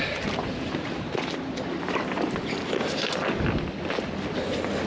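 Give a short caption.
Footsteps and gear knocking on large rock boulders as someone clambers over them carrying a landing net: scattered sharp clicks and knocks over a steady background hiss, with faint voices now and then.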